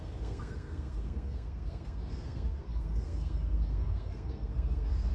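Small birds chirping: a run of short, quick falling chirps in the middle, over a steady low background rumble.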